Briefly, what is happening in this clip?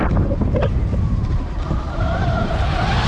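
Wind buffeting the microphone while a Sur-Ron electric dirt bike is ridden off-road, with short knocks from the rough ground.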